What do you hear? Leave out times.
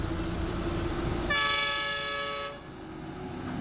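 Heavy diesel logging truck running with a steady engine drone.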